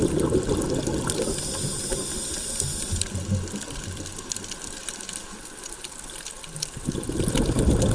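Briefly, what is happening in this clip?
A scuba diver breathing underwater through a regulator.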